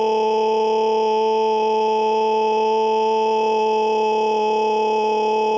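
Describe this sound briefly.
A loud scream held at one steady pitch with no break or breath.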